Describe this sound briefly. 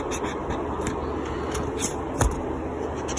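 Felt-tip marker scribbling on paper, colouring in an area with rapid back-and-forth strokes.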